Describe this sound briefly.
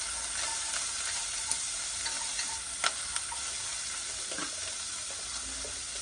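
Minced garlic sizzling softly in hot oil in a stainless steel pot.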